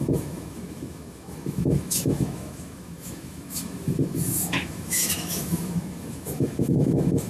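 Bristle paintbrush stroking finish onto a wooden chair seat: short swishing brush strokes in quick groups, coming every couple of seconds.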